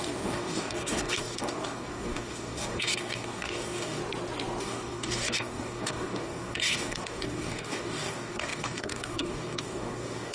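Scattered, irregular clicks and taps of hands handling an antique Singer 66K hand-crank sewing machine and laying fabric on its bed, with one sharp click near the end.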